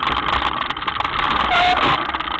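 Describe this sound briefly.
Steady, loud rushing and rattling from a hardtail mountain bike descending a rough stony track: wind buffeting the bike-mounted camera's microphone, mixed with the frame and tyres juddering over loose stones.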